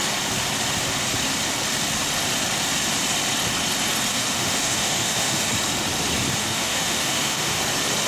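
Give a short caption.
Rotax 912 flat-four aircraft engines on a spherical airship idling steadily during a ground run, driving their caged propellers.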